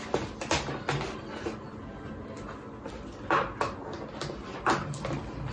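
Wooden sticks stirring slime in plastic tubs, knocking against the plastic in a few sharp taps, the loudest about three and a half seconds in.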